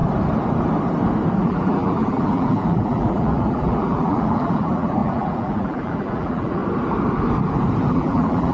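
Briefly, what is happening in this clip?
Steady rumble of distant road traffic.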